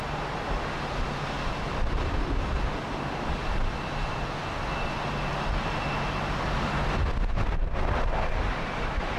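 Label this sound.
jet airliner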